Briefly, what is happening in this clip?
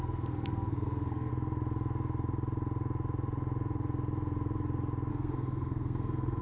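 Yamaha Sniper 150's single-cylinder four-stroke engine running at a steady, even throttle through an aftermarket MVR1 power pipe exhaust, heard from the rider's seat while cruising.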